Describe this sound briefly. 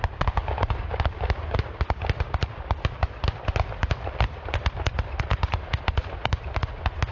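A rapid rolling salvo of Böller, black-powder salute guns, fired in quick succession.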